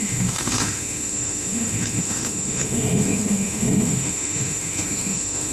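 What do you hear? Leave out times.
Steady high-pitched drone of insects in the surrounding field, broken by a few short clicks.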